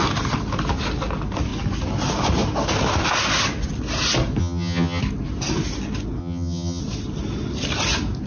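Packaging being opened by hand: quiet, intermittent tearing and rustling, with a few short, sharper sounds.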